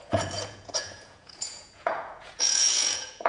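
Heavy cast-iron parts of an old bench vise being taken apart on a wooden workbench: a run of separate metal clunks and knocks as the movable jaw is slid out of the body, the loudest at the start. About two and a half seconds in comes a longer scrape with a high metallic ring.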